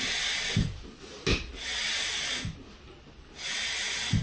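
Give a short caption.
Upright hand balloon pump being worked steadily.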